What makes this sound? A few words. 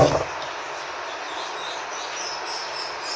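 glass vase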